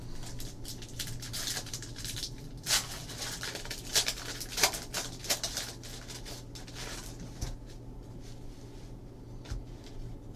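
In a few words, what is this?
card pack wrapper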